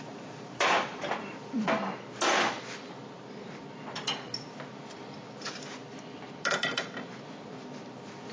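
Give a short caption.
Irregular metallic clanks and knocks of turning tools being handled and set down at a wood lathe, about ten sharp knocks spread unevenly over a steady background noise.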